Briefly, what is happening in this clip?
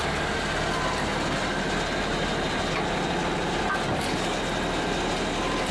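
Atlas 1300 excavator's air-cooled three-cylinder Deutz diesel running steadily under load while the arm crushes and folds a car body, with scattered crunches of bending sheet metal.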